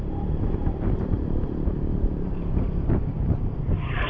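Wind rumble on a helmet microphone mixed with the running of a Suzuki Shogun SP 125 motorcycle riding along, with a short burst of hiss near the end.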